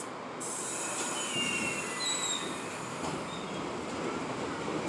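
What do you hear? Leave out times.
R68 subway train pulling out of an elevated station, its running noise building as it gathers speed.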